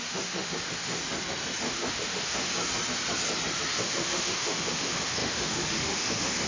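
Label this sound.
steam locomotive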